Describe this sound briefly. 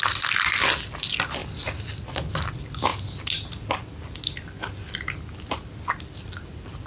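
Close-up eating sounds: soft chewing with scattered small mouth clicks.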